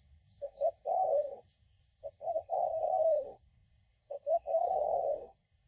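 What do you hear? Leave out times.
Spotted doves cooing, loud and close, in repeated runs of two to four coos with short pauses between runs. Faint, quick, high chirps sound above the cooing.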